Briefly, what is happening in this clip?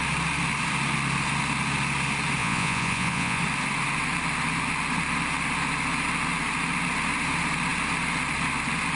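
Open-cockpit biplane's engine running steadily in flight, with the loud rush of the slipstream over the wing-mounted microphone.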